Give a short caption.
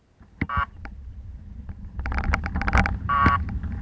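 Wind buffeting a bicycle-mounted action camera's microphone, with clicks and knocks from the camera and bike rattling over a brick-paved cycle path.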